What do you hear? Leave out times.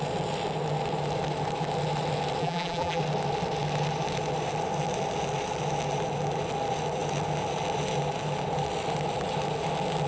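Stick (SMAW) welding arc on steel pipe, crackling steadily as a 7018 rod is run at about 78 amps for the cap pass.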